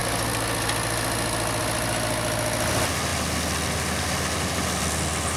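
Small vintage tractor's engine running steadily as it pulls a harrow through the field. After an abrupt change a little over halfway through, an old combine harvester's engine and machinery run steadily as it cuts wheat.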